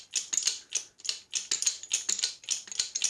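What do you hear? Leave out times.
10-ton hydraulic bottle jack being pumped by hand.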